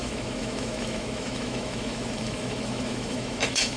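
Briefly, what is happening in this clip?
Taro leaves in coconut milk simmering in a nonstick pan: a steady low bubbling and sizzle over a faint steady hum.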